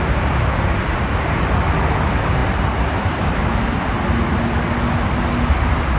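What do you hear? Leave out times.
Jet airliner's twin engines rumbling steadily as it touches down, with wind buffeting the microphone.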